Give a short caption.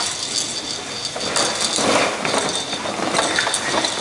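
Plastic wheels of a push-along baby walker rolling and clattering over a hardwood floor, with uneven clicks and knocks.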